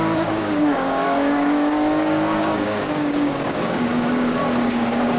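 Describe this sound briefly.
Volkswagen Vento VR6's six-cylinder engine under racing load, heard from inside the cabin, its pitch climbing and dropping with throttle and gear changes.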